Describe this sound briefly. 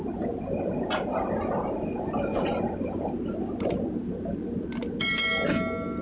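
Light clicks and knocks of a truck's cylindrical air filter element being pushed and seated into its metal air cleaner housing, over a steady background rumble.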